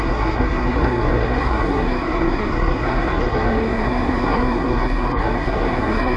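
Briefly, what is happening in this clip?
Spec E36 BMW race car's engine running hard at high revs on track.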